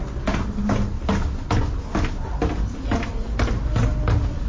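Footsteps walking at a steady pace, about two steps a second, on a hard brick floor.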